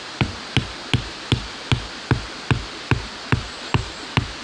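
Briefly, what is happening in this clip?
Steel hatchet poll hammering a wooden tent stake into the forest floor.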